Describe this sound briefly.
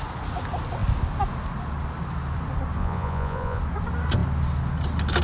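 Backyard hens clucking softly.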